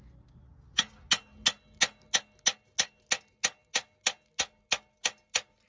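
Socket ratchet on a long extension clicking steadily, about three clicks a second, some fifteen in a row, then stopping.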